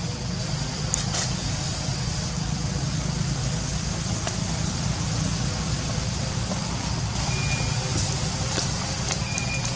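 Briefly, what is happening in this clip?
Steady outdoor background noise, a low rumble under a hiss.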